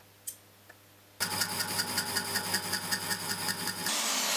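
A power tool starts about one and a half seconds in and runs with a fast pulsing whir. Near the end it gives way to a portable band saw grinding through a 4-inch cast iron bar with a steady hissing rasp.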